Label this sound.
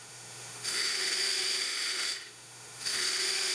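wood lathe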